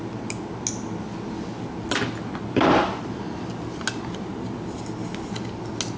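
Small metallic clicks as a steel extension spring is unhooked with needle-nose pliers from a plastic release-handle assembly, then a sharp clack about two and a half seconds in, the loudest sound, and a few light taps of plastic parts being handled.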